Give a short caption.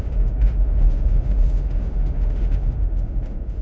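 Car driving along a road: a steady low rumble of engine and tyre noise heard from inside the car.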